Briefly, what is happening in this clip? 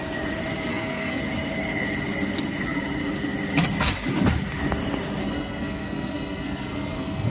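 Plastic injection molding machine with a syringe mold, running with a steady mechanical hum and several steady whining tones.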